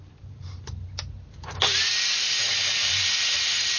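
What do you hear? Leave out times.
Evolution R210SMS+ sliding mitre saw running and cutting into a wooden batten, making repeated depth-limited cuts for a half-lap joint.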